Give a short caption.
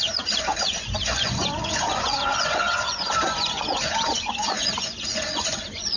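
O Shamo hen clucking at intervals while her chicks peep in a rapid run of short, high chirps.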